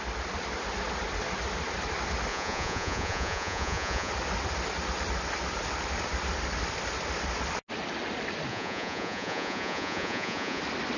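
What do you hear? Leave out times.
River water rushing and splashing over rocks and small cascades, a steady noise throughout.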